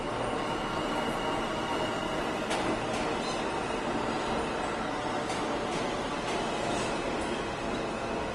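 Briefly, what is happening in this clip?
New York City subway trains running through an underground station.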